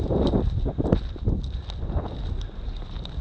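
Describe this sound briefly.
Wind buffeting the microphone with a steady low rumble, over irregular footsteps and dry prairie grass swishing as people walk through it.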